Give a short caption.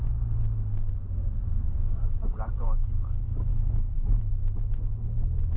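Volkswagen Polo sedan's engine heard from inside the cabin while driving, its pitch rising and falling with speed and gears.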